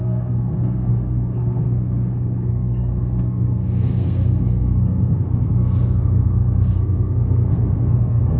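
Diesel locomotive of a Virginia Railway Express commuter train running with a steady low rumble, growing somewhat louder in the second half. A short hiss comes about three and a half seconds in, with two fainter brief ones a little later.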